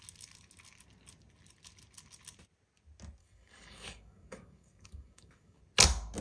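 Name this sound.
slime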